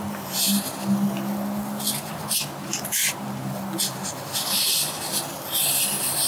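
Graphite pencil scratching on paper in short, separate strokes as cursive letters are written, with a couple of sharper, briefer strokes about halfway through.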